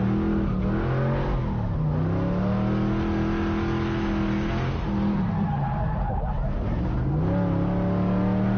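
Drift pickup truck's engine heard from inside the stripped cabin under way: the revs climb, hold steady, fall away twice (about one and a half and five and a half seconds in), then climb back and hold.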